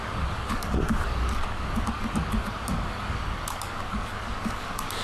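Computer keyboard keys being pressed: a scattering of light, irregular clicks over faint room hiss.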